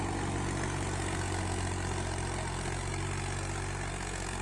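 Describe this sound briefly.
1962 Massey Ferguson 35 tractor engine running under load while pulling a disc harrow, its pitch wavering up and down.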